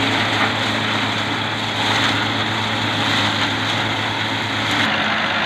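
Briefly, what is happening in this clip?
Tractor diesel engine running steadily under load, driving a tractor-mounted silage harvester that cuts standing fodder and blows the chopped crop up its chute, heard as a dense mechanical din.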